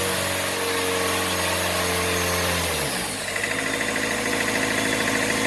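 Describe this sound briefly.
Isuzu diesel engine running on a run-in stand during its break-in run.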